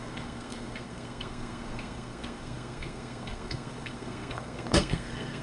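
Steady ticking, about two ticks a second, under a faint steady electrical hum. A single loud sharp knock comes near the end.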